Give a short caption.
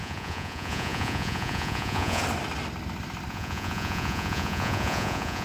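13 hp diesel engine running steadily at a constant speed with a fast regular knock, driving a palm-fruit stripping (brondol) machine.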